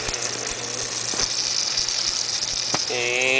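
Meat sizzling in oil in a stainless steel frying pan, with a few sharp clicks of a metal spatula and fork against the pan. Near the end a short held voice-like tone is the loudest sound.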